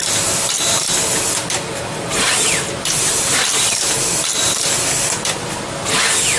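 Pick-and-place machine at work: its stepper motors whine in rising and falling sweeps as the placement head moves, with sharp clicks scattered throughout and two short hisses.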